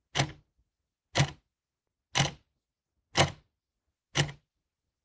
Sound effects > Objects / House appliances
Wall clock MKE600 Denoised
Subject : A home wall-clock ticking away. A denoised version Date YMD : 2025 July 12 Location : Albi 81000 Tarn Occitanie France. Sennheiser MKE600 P48, no filter.
wall-clock, processed, Tascam, tick, time, tick-tock, ticking, clock, Sennheiser, round-clock, FR-AV2, MKE600